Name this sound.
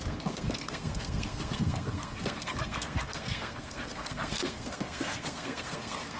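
dog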